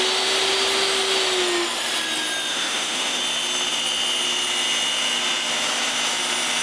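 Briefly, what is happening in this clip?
Benchtop table saw running and ripping a board lengthwise. The motor's pitch drops and rises a few times as the cut loads it.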